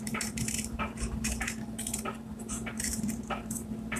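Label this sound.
scissors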